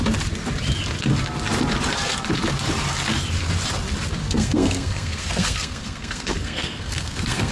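Irregular knocks and rustles of ears of corn being dropped and packed into an oven.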